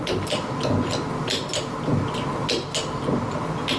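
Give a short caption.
NAPA hydraulic bottle jack's pump handle being worked up and down.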